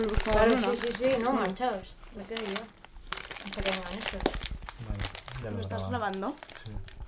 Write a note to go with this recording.
girls from Navarre waiting for the cameras in audiovisual section of the faculty of fine arts. featuring: chaskis!!